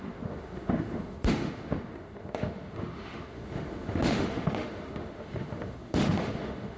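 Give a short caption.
Consumer fireworks going off on the ground.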